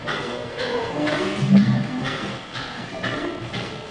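A steady rhythm of short, hissy percussive strokes, about two or three a second, with voices underneath.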